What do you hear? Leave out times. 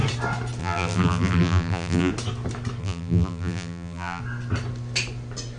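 An adult dog and puppies play-growling in short low grunts while they wrestle, with scattered light clicks of paws and claws on a tiled floor.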